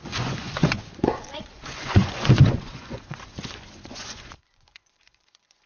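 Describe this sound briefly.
Split firewood knocking and thunking as pieces are pulled from a log pile and handled, with footsteps.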